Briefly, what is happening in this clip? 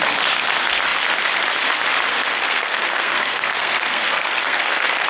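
Audience applauding in response to a speech line, a dense, steady clapping that starts abruptly and keeps up without letting up.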